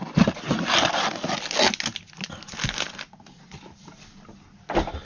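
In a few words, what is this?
card packs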